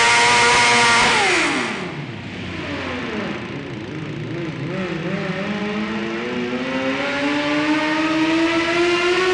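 Modified garden pulling tractor engines under full load: one runs at high revs, then winds down in pitch about one and a half seconds in. Another pulling tractor's engine follows, its pitch climbing steadily and growing louder as it drags the weight sled.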